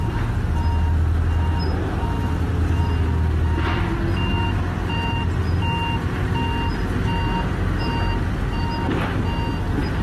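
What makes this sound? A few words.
reversing alarm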